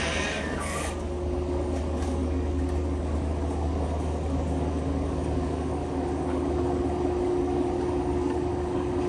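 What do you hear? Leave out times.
Electric pallet jack driving a loaded pallet: a steady motor hum over a low drone.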